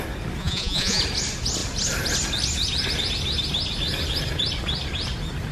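A songbird singing a long run of quick, repeated high notes, about five a second, starting about half a second in and stopping shortly before the end, over a steady low background noise.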